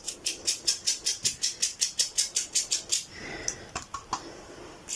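A paintbrush handle tapped rapidly against a paint-loaded stick to flick paint spatter onto card: sharp ticks at about six a second for some three seconds, then a few slower, scattered ticks.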